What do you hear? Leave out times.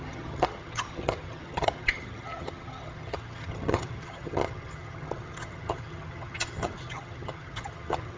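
Close-miked mouth sounds of a person biting and chewing grilled pork belly and rice: many short sharp wet clicks and smacks in irregular succession. A low steady hum runs underneath.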